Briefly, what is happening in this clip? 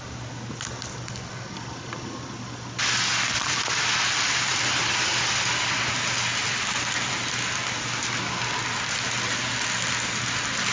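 N-gauge model trains, a Kato 283 series and a Tomix KiHa 81/82 set, running on sectional track: a steady hiss of wheels and motors on the rails with a low hum.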